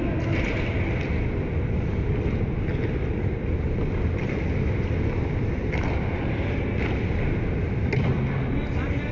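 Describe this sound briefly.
Steady low rumble of an indoor ice arena's background noise, with a few faint echoing knocks from the play at the far end of the rink.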